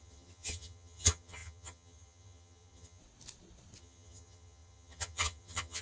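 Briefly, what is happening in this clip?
Glass nail polish bottles and their screw caps being handled: scattered clicks and taps.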